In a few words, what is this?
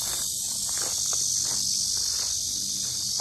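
cicadas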